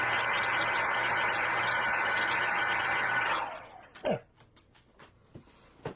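Handheld hot-air blower running steadily with a low hum, drying fresh paint to a dull finish. It is switched off about three seconds in and winds down, followed by a few light clicks.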